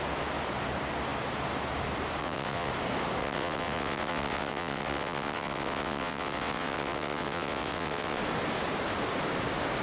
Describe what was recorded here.
sound of the waves, At the seaside, Standing on the rocky shore, Zoom H2n MS+XY